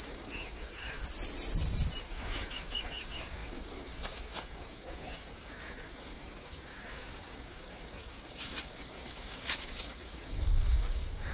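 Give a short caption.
Steady, high-pitched chorus of insects, crickets or similar, chirring without a break.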